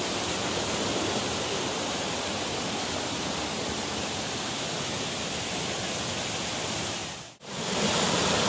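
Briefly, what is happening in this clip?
Rushing water of a jungle waterfall and the rocky stream below it, a steady hiss.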